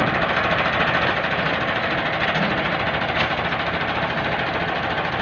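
Diesel tractor engine, on a Massey Ferguson 375, running steadily with a rapid, even clatter. A few light knocks come through over it.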